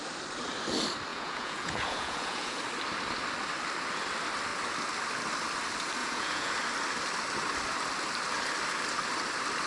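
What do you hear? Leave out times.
A small creek waterfall spilling over a stacked-stone dam: a steady rush of falling water.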